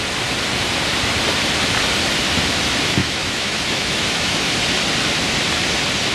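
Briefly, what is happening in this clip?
Steady rushing of a large alpine waterfall, the Lehner Wasserfall, close by: a dense, even wash of falling water with no let-up.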